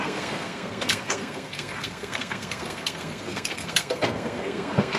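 Salt being shaken from a plastic shaker over the pans on a galley stove: a steady hiss with a few sharp clicks and rattles.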